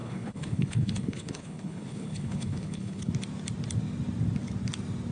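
A knife shaving curls off a wooden stick by hand: a run of short, irregular scrapes and small sharp clicks as the blade bites and the shavings fall.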